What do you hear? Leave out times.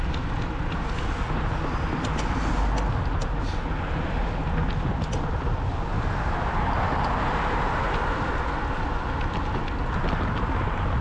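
Road traffic heard from the roadside over steady wind noise on the microphone.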